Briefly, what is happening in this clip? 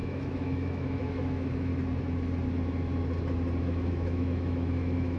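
New Holland T7050 tractor's six-cylinder diesel engine heard from inside the cab as a steady low drone while the tractor drives across a stubble field.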